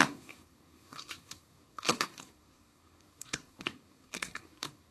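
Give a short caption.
Soft slime being pressed and squeezed with fingers into a small plastic container, giving irregular sticky clicks and pops as air is squeezed out.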